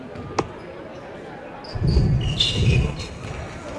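Basketball on a hardwood gym floor: a single sharp knock about half a second in, then, about two seconds in, the ball bouncing on the court while crowd voices rise briefly after the made free throw.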